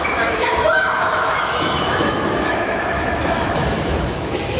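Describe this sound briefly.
Youth futsal game in a large echoing sports hall: children and coaches shouting almost without a break, over the thuds of the ball being kicked and bouncing on the court.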